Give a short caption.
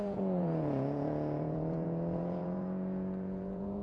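Mazda Familia GTR's turbocharged 1.8-litre four-cylinder engine accelerating hard away under full throttle.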